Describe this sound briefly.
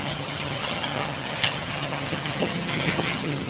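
Loaded covered hopper cars rolling past on the rails.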